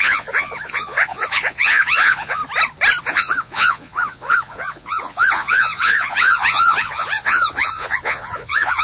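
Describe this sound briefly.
A litter of three-week-old American Molossus puppies whining and crying together in a dense stream of short, overlapping high-pitched cries.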